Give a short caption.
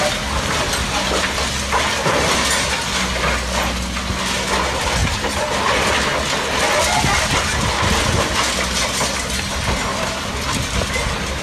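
High-reach demolition excavator's engine running steadily while its arm works into a concrete silo wall, with scattered knocks and clatter of breaking and falling concrete.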